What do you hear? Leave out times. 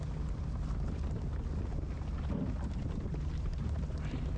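Fishing boat's engine running steadily, under a hiss of spraying water and wind, with scattered splashes and knocks.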